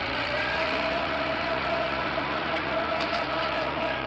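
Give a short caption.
1956 Farmall Cub tractor's small four-cylinder flathead engine running under way, its pitch rising and falling several times as engine speed changes.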